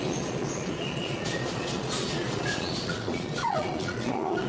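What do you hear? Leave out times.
Six-week-old poodle puppies whimpering and squeaking faintly in short high-pitched chirps.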